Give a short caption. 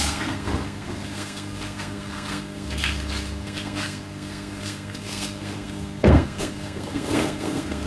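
A brush scrubbing the wooden stock of a musket coated in acidic stripping foam, lifting the old finish down to bare wood.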